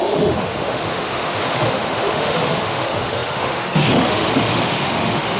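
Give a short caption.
Ocean surf washing and breaking against the rocks of a jetty, a steady wash, with wind buffeting the microphone.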